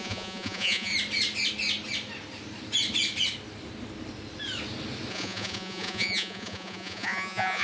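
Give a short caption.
Indian ringneck parakeets calling in an aviary with sharp, shrill squawks.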